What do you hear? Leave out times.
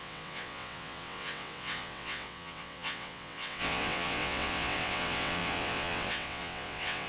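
Pulsed laser welder firing on a metal strip.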